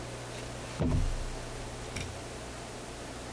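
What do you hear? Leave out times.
Handling noise on a workbench.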